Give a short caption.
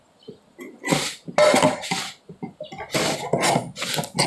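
Flat-head screwdriver prying open the lid of a metal paint can: a few sharp clicks.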